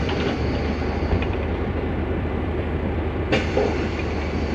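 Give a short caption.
Mercedes-Benz O 405N2 city bus engine running steadily while driving, with a couple of sharp knocks or rattles.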